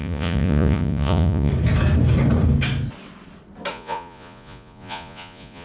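A loud run of rhythmic, drum-like thumping that stops abruptly about two and a half seconds in, followed by a few light knocks and clicks as a flexible dust-collector hose is pushed onto the bandsaw's dust port.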